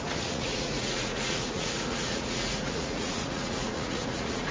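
Paper towel wiped back and forth across a cast iron surface plate, a soft rubbing hiss in repeated strokes, cleaning a heavy coat of Boeshield rust preventive off the plate.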